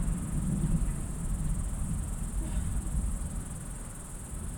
Passu, Räpina, Estonia - impending storm
rolling thunder of an impending storm moving over the farmland outside of the town of räpina, recorded from our balcony at dusk.
Põlva County, Estonia, 12 September 2012